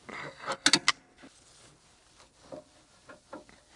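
Hand tool tightening the bolts of a steel canopy bracket on a tractor's rollover bar: a short metallic rasp, then a few sharp clicks about a second in, and fainter clicks near the end.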